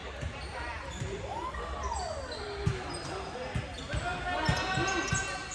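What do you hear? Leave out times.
Basketball bouncing and players' footfalls on a hardwood court during a game, echoing in a large gym.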